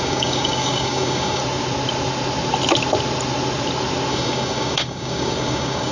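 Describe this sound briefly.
Water being squeezed from a plastic bottle into a PVC condensate drain trap to prime it.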